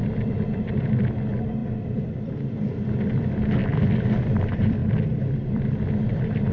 Trieste. Railway bridge.
First sound recording of a train passing by me (with a contact microphone)